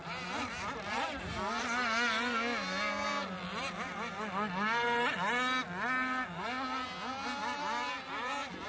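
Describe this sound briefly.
Several radio-controlled racing boats' engines running at speed together, their pitches overlapping and rising and falling as the boats round the buoys and pass by.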